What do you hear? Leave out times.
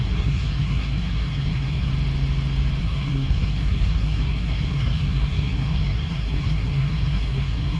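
Robinson R44 helicopter in cruise, heard from inside the cabin: the steady drone of its piston engine and rotor, with a strong constant low hum.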